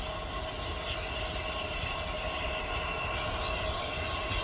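Steam locomotive hauling a passenger train as it approaches, a steady running noise from the train growing slowly louder.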